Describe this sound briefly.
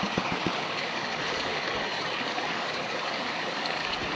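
Shallow river running steadily, with water sloshing and splashing irregularly in a gold pan as it is swirled to clean the concentrate down to the gold.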